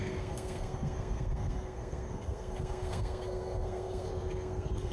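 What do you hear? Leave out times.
Footsteps pushing through a floating mat of alligator grass, the wet stems and roots giving underfoot.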